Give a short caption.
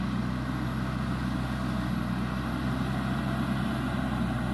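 Diesel engine of a JCB 3DX backhoe loader running steadily as the machine pushes and levels soil with its front bucket.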